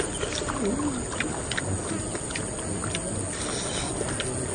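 Close-up eating sounds of boiled chicken: a string of short, wet chewing clicks and lip smacks, over a steady high-pitched drone.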